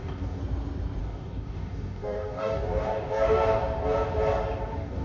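Steam locomotive whistle blowing for about three seconds, starting a little over one and a half seconds in, over the steady low rumble of the train rolling along.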